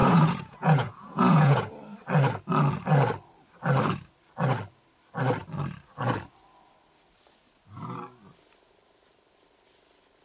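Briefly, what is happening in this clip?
White male lion roaring a full bout: a few long, deep roars.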